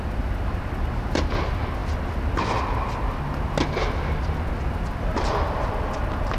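A tennis rally: rackets striking the ball and the ball bouncing on a hard court, a string of sharp pops about a second apart, over a steady low hum.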